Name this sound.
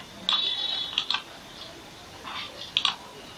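computer mouse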